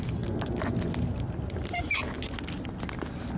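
Sulphur-crested cockatoos feeding from a plastic seed trough: a steady run of small clicks and crunches from their beaks on the seed and plastic, with one brief squeak about one and a half seconds in.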